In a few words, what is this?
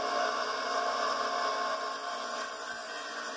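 tile saw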